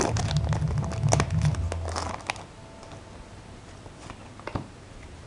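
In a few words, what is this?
card pack wrapper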